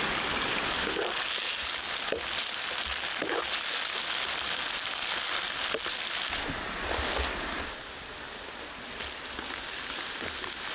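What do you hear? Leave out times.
Crocodile meat frying: a steady sizzling hiss with scattered sharp pops.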